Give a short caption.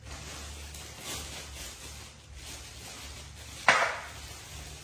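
Macaques handling and eating mangosteen fruit: faint rustling and handling noises.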